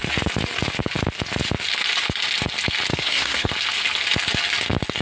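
Onion and capsicum sizzling in hot oil in a kadhai, with frequent sharp crackles and pops.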